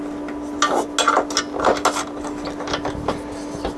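Metal clinks and rattles of a steel TV-mount bracket being handled and fitted onto the back of a television, a quick cluster of sharp knocks starting about a second in, loudest just before the two-second mark, then a few light ticks.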